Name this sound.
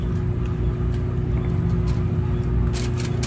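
food handling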